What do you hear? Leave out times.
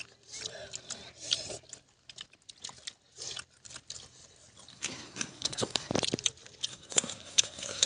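Chewing and crunching as crisp cooked fish is eaten, with scattered clicks and crackles from fingers pulling pieces off.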